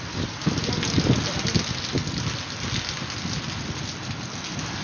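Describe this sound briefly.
Heavy rain falling steadily on brick paving and concrete as an even hiss.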